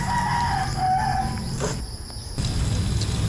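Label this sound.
rooster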